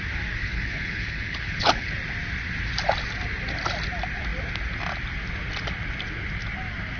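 Hooked fish splashing at the water's surface as it is pulled in on a bamboo pole rod. There are two sharp clicks, the louder about two seconds in and another about a second later, then small splashing ticks.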